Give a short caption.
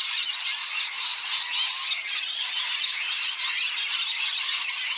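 A flock of rainbow lorikeets calling all at once: many shrill calls overlapping into an unbroken chatter.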